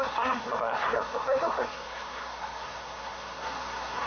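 Indistinct talking for about two seconds, then a steady hiss of tape or room noise under the recording.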